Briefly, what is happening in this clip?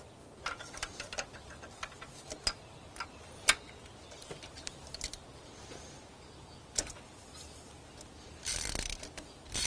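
Hand ratchet clicking as it turns a spark plug socket through a universal joint, loosening a spark plug.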